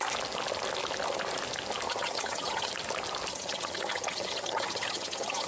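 Raw jackfruit and prawn curry simmering in the pan, nearly done: faint, steady bubbling and sizzling with many small irregular pops and crackles.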